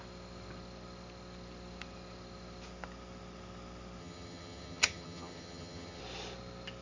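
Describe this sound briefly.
Steady electrical mains hum from a powered-up Marshall JCM2000 DSL100 valve amp head running on a variac.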